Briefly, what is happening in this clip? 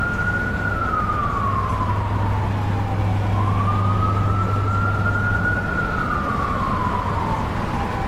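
A siren wailing.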